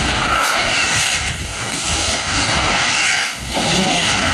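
Feed grain poured from sacks and a bucket and scattered onto snow: a rushing hiss that swells several times, over wind noise on the microphone.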